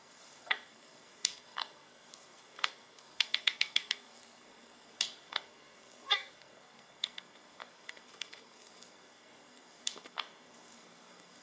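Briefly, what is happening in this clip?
Indian ringneck parakeet making a series of sharp clicks at its reflection in a mirror.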